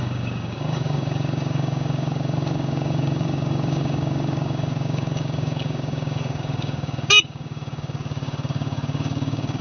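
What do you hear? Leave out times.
Motorcycle engine running steadily while being ridden, heard from the rider's seat. A brief sharp click.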